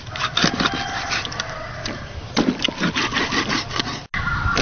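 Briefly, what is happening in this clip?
Steel cleaver chopping a large fish into steaks on a wooden chopping board.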